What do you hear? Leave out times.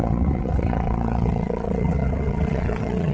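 Medical helicopter running close by: a continuous loud rotor rumble with steady humming tones held over it.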